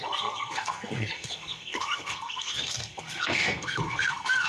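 Poultry calling: a scattered run of short high chirps and clucks, loudest about three and a half seconds in.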